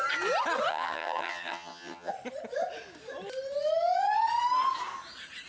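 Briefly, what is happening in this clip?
Gibbon calling: a quick series of short whooping notes that glide upward and come faster and faster.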